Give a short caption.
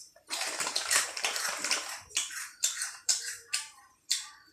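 Crunching crisp multigrain chips and rustling the crinkly foil chip bag as a hand reaches in for more.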